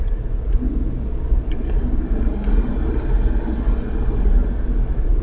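Steady low room hum from the recording setup, with a few faint computer clicks, a pair of them about one and a half seconds in.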